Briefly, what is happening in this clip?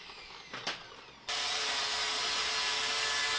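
Angle grinder with a cut-off disc cutting through a mini bike's steel frame tubing.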